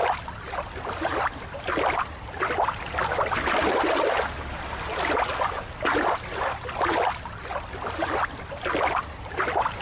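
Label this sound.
water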